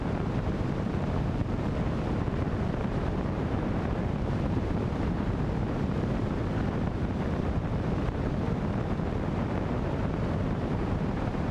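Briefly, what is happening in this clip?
Rainbow Aircraft Cheetah light aircraft in steady cruise flight: constant engine and propeller drone mixed with the rush of wind over the camera, which is mounted outside under the wing.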